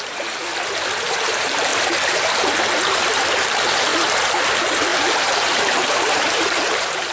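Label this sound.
songbird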